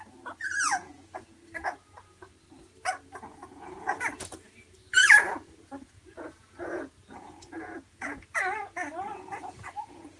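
Three-week-old Labradoodle puppies giving many short, high-pitched barks and yips, some sliding down in pitch. The loudest is a sharp yelp about four and a half seconds in, and there is a run of wavering calls near nine seconds.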